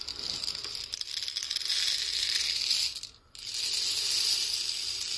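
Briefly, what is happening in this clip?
Dried popcorn kernels pouring from a plastic jar into a plastic measuring cup.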